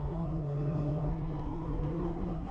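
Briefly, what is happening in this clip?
Subaru BRZ's 2.0-litre flat-four engine, heard from inside the cabin, accelerating hard with a rising pitch.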